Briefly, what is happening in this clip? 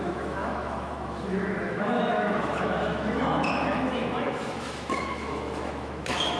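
Badminton doubles rally in a large hall.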